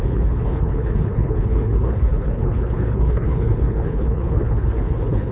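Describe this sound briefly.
Steady road and engine noise inside a car's cabin cruising at highway speed, a low, even rumble.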